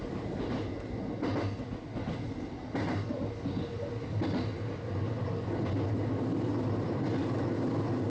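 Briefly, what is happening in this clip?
Electric train running along the track, heard from the front of the car.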